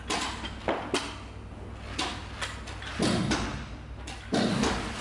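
Carpet being worked onto gripper strips along a wall: several irregular thumps and knocks with scraping between them, the loudest about three seconds in, over a low steady hum.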